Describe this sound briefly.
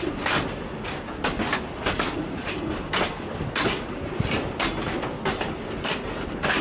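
Train cars rolling along the track: wheels clacking and knocking at rail joints at an uneven pace over a steady rumble, with faint brief high squeaks.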